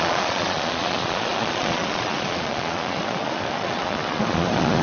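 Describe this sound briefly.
Ocean surf washing over shoreline rocks close to the microphone: a continuous rushing of foaming water that swells as waves break and falls back in between.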